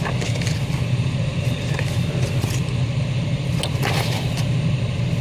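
Comic books being handled out of a shipping box: a few faint paper rustles and light taps, over a steady low hum.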